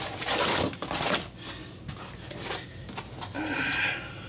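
Packing material being handled on a bicycle's handlebar and fork: rustling of plastic and foam wrapping with several sharp clicks and knocks in the first second and a half, then quieter handling.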